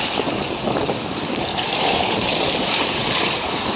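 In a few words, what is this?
sea waves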